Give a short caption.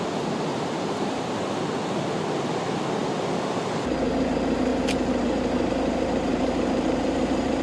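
Steady rushing noise.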